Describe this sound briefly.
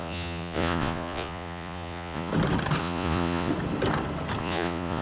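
Mack LR front-loader garbage truck with a natural-gas engine driving between stops.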